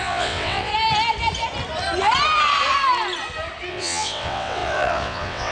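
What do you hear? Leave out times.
Basketball game in play on a hardwood gym floor: the ball bouncing, sneakers squeaking in short chirps, and voices calling out on and around the court.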